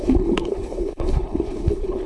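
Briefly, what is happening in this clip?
Muffled underwater sound picked up by a camera in a waterproof housing: a steady low rumble and gurgle of water moving against the housing.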